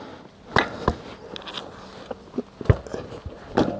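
A few sharp, separate metallic clicks and knocks from a motorcycle's rear wheel parts as the wheel is lined up and the axle pushed through the swingarm and hub. The loudest comes about a second in.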